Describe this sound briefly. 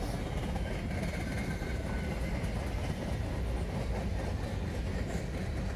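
Freight cars of a manifest train (tank cars, boxcars and gondolas) rolling past, their steel wheels running on the rails in a steady, loud rumble and clatter.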